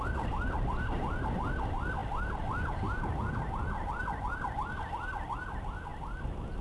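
Emergency vehicle siren in a fast yelp, sweeping up and down about three times a second, over the low wind and road rumble of a moving motorcycle.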